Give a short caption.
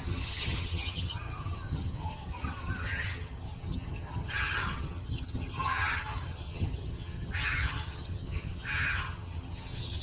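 Small birds chirping on and off, over soft swishes of water as a cast net is drawn in through the shallows.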